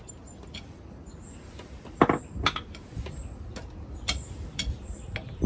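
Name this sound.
hammer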